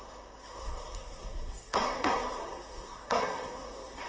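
A pen tip tapping on the glass face of an interactive display board while writing: three sharp taps, two close together about two seconds in and a third about a second later, after a soft low rumble.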